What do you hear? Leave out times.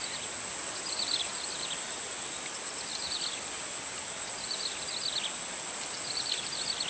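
Insects droning steadily at a high pitch.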